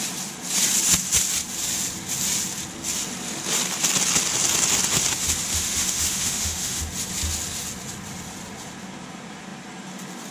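Thin plastic bag crinkling and rustling as it is shaken to coat fish in a flour mix, with soft low thumps midway as the fish knock about inside. A kitchen extractor fan hums steadily underneath.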